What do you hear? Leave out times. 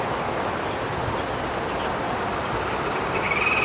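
Steady, high-pitched chorus of cicadas.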